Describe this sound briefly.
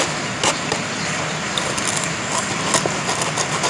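Clear plastic jar being handled and tapped by hand, giving sharp plastic clicks and crinkles.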